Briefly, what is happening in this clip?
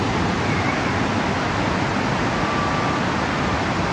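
Steady outdoor background noise, an even rushing hiss and rumble with no distinct events.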